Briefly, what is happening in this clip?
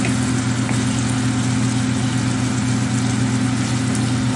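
Steady low mechanical hum, unchanging throughout, with a few faint scattered pops from chicken livers simmering in sauce in a stainless steel pan.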